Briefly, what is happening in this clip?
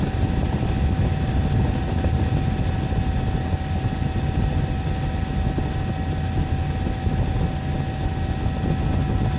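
Helicopter rotor and turbine noise heard from on board, a steady low-heavy drone with thin steady whining tones.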